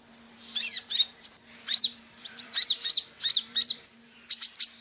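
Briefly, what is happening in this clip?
Van Hasselt's sunbird (kolibri ninja) calling: quick runs of high, thin chirps in short bursts, repeated one after another, as on a lure-call recording. A faint steady hum lies beneath.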